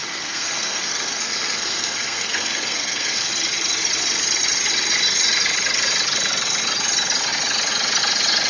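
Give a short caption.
Borewell drilling rig worked by an air compressor, with compressed air blasting white spray out of the bore.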